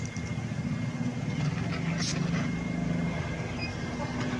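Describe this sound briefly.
A steady low hum, with a few light clicks and rustles as a motorcycle's wiring and plastic connectors are handled.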